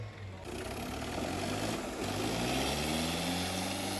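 Tractor diesel engines under full load in a tochan tug-of-war, two tractors chained back to back. The engines rev up, rising in pitch for about two seconds, then hold high.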